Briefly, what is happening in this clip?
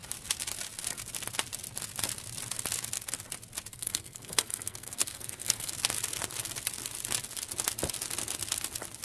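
Bonfire of dry twigs and brushwood crackling and popping densely and without pause, over a steady hiss.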